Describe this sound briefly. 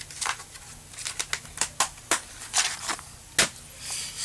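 Hard plastic DVD cases being handled: irregular sharp clicks and clacks, some loud, over a steady low hum.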